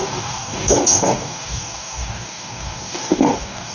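Cornflour-coated potato pieces deep frying in oil in an aluminium kadai with a faint, steady sizzle, broken by a few short, sharp clinks of the wire spider strainer against the pan: one at the start, a pair about a second in, and more near the end.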